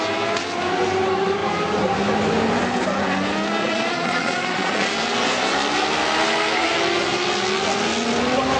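Several World Superbike racing motorcycles passing in a pack, their engine notes overlapping and repeatedly rising in pitch as they accelerate through the gears.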